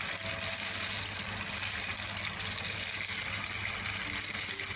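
Battered cempedak (jackfruit) fritters deep-frying in hot oil: a steady sizzle with fine crackle as the oil bubbles around the battered pieces, one of them held at the surface and then dropped in.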